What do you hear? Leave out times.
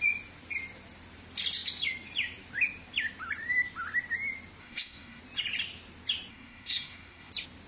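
Cucak ijo (greater green leafbird) singing vigorously: a fast, continuous run of short chirps and downward-sweeping whistled notes, in phrases broken by brief pauses.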